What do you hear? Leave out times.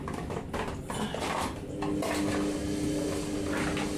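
Clicks, knocks and clatter of a stiff medicine bottle cap being worked at, with the bottle and its cardboard box handled and knocked on the counter.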